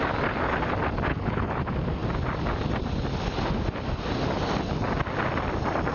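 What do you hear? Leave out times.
Wind buffeting a camera mounted on the trolley pole of a moving Sydney R-class tram, mixed with vibration carried up the pole from the tram: loud, continuous noise with a constant fine rattle.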